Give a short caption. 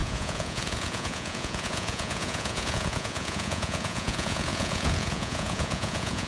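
Many machine guns firing at once in a continuous barrage of automatic fire, with no pause.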